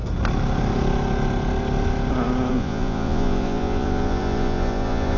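Bajaj Pulsar NS200 motorcycle's single-cylinder engine running at a steady riding speed, its note dipping slightly about two and a half seconds in.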